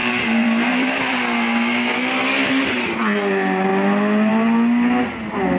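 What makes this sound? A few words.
car engine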